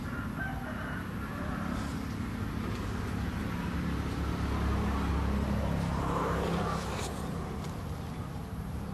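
Low rumble of a passing vehicle's engine, swelling a few seconds in and easing off near the end.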